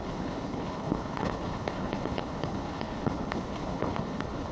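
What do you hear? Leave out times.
Steady radio static hiss broken by irregular sharp clicks and crackles, in bunches, the noise of an analog FPV video receiver's recorded audio channel. No motor sound is heard.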